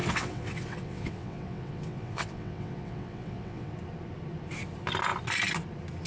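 Small metal pinback buttons and pins clicking and clattering as they are handled and picked from a cardboard box. There are a few light clicks at first, a single click about two seconds in, and a louder short rattle near the end.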